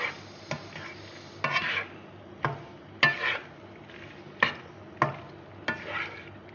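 Black spatula stirring and scraping macaroni around a frying pan, with sharp clacks against the pan about once a second over a faint sizzle of frying.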